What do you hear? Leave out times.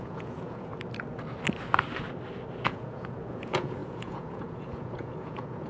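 Granny Smith apple being bitten and chewed close to the microphone.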